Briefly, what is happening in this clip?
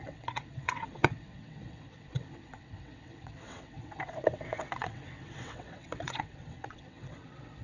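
Hotpoint Ariston front-loading washing machine drum spinning a load of wet stuffed toys in the early, slower stage of its final spin, with a faint steady hum and scattered irregular knocks and clicks.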